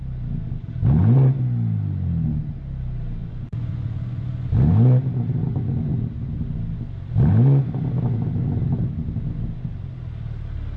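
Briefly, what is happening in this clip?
2022 BMW M3 (G80) S58 twin-turbo inline-six, warm and in Comfort mode, idling and blipped in standing revs: about eight short revs, each rising and falling back to idle. The first four are with the exhaust valves under stock automatic control.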